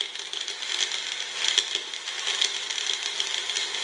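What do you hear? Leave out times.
Magic Bullet personal blender motor running steadily, crushing ice in a milk-based protein drink, with a light rattle throughout.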